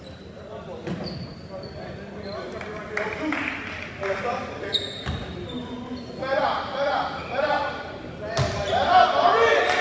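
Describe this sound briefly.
Basketball bouncing on a hardwood court, with short high sneaker squeaks and voices of players and spectators calling out, echoing in a large gym.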